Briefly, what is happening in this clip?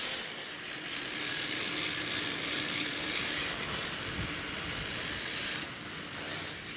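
RC drift car's hard plastic tyres hissing and scraping across asphalt as it slides sideways through corners, swelling and fading as the car passes, with a faint rising and falling motor whine.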